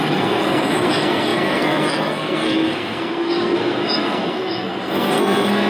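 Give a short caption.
Radio-controlled timber truck's loader crane at work.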